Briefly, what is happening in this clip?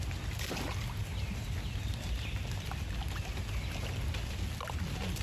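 Baby monkeys splashing and wading in a shallow muddy puddle, water sloshing, with a few short high chirps over a steady wet outdoor background.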